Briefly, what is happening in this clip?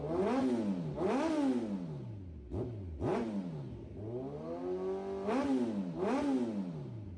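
Kawasaki Z1000R's inline-four engine revved again and again through an aftermarket slip-on exhaust: quick throttle blips that rise and fall in pitch.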